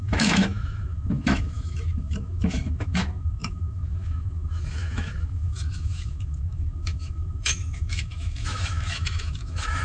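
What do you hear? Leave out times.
Computer slot cards and their metal brackets clicking and clattering as they are handled and set down on a wooden workbench.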